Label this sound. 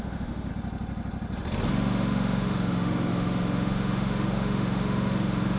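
lawn mower engine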